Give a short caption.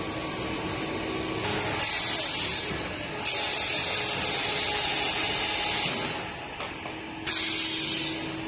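PVC pipe extrusion line running.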